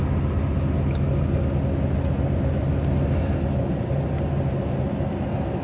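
Jeep Liberty's 3.7-litre V6 engine idling steadily, heard from inside the cabin.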